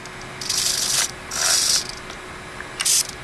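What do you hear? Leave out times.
Two small RC hobby servos whirring in four short bursts as their arms swing back and forth with the transmitter's throttle stick.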